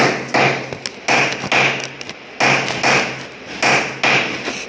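Repeated hammer blows, struck in pairs about half a second apart, with a new pair roughly every second and a quarter.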